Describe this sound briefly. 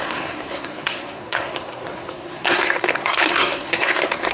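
Plastic anatomical skull model being handled with a push dagger: the blade's tip and fingers tap and click against the plastic. It starts with a few single taps.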